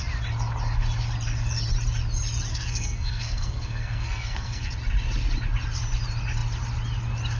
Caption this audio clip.
Soundscapes > Nature
Morning ambience with starlings 11/15/2021
Morning ambience on a farm with starlings
field-recordings, birds, morning, starlings, country, farmlife